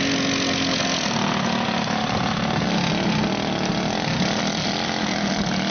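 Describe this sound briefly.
Several small go-kart engines running at racing speed around a dirt track, their pitch rising and falling as the karts pass and lap.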